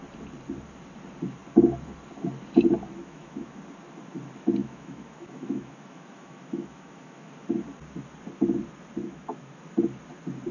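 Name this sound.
water lapping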